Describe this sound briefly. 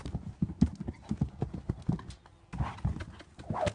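A young horse's hooves cantering on a sand arena: a run of dull, uneven thuds as it takes a fence.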